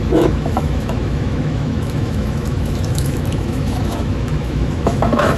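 Silicone spatula stirring wet, sticky bread dough in a ceramic bowl: soft squelching and scraping, with a few scrapes and knocks against the bowl from about five seconds in, the sharpest a little after six seconds.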